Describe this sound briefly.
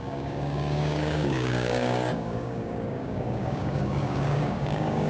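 Racing quad bike engines on a dirt track.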